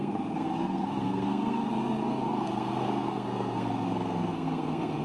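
Engine of a 1976 Ford F-250 Highboy pickup running loud and steady under load as the truck pulls through deep mud.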